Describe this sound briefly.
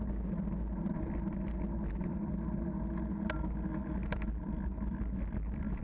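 Steady rumble of a bicycle riding over a rough path, heard through a bike-mounted camera: tyre and frame noise with wind on the microphone.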